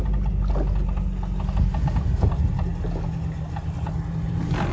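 Small open boat's outboard motor running steadily under way, a low even drone, with scattered light knocks and rattles.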